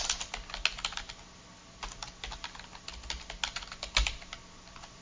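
Typing on a computer keyboard: a quick run of keystrokes, then scattered single keys, with one louder click about four seconds in.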